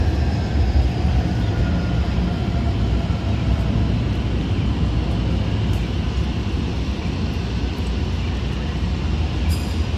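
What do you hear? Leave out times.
Calgary CTrain light-rail train running past along the street.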